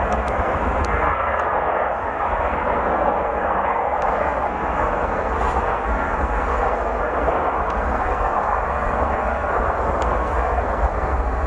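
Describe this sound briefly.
Air China Airbus A330-200 twin-engine jet on its departure run, its engines giving a steady roar that grows slightly louder as it goes.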